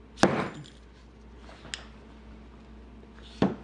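Fork seal driver being slid down the inner tube and struck against the seal stack: two sharp metal knocks with a short ring, about three seconds apart. Each blow taps the oil seal, washer and bottom bushing further into the recess of the 2014 Suzuki GSX-R750's outer fork tube.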